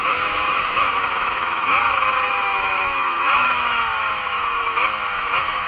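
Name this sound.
motorcycle engine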